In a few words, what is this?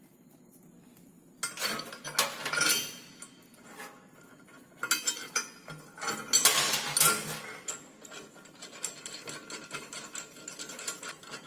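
nut and bolt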